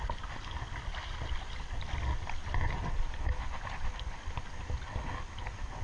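Shallow seawater splashing and lapping, with a brief splash at the start as a hand dips into the water and scattered small splashes and clicks after it, over a low, uneven rumble.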